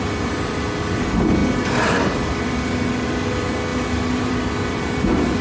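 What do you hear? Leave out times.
Horizontal hydraulic baler's electric motor and pump running, a steady hum with a pulsing low tone.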